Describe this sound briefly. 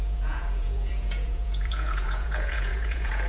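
Hot milky jaggery tea being poured from a pan through a tea strainer into a mug, a trickling, splashing stream.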